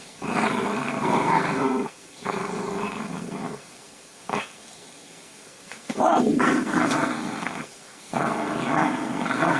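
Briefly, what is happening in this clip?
Whippet–Jack Russell cross puppy growling in play while she tugs and shakes a rope toy.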